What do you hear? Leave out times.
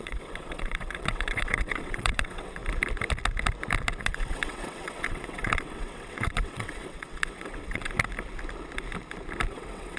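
Loud rushing noise of a sled being towed fast over snow and ice, with wind buffeting the camera microphone and bumps and rattles from the rough surface.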